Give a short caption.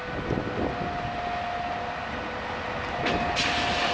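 INKA CC 300 diesel-hydraulic locomotive approaching and passing close by, its engine running and growing louder.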